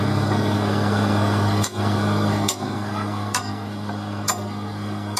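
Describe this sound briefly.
Excavator engine running steadily while the crawler track turns slowly.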